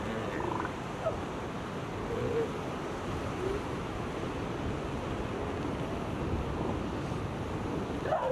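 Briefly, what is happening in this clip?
Steady surf with northern elephant seals calling on the beach.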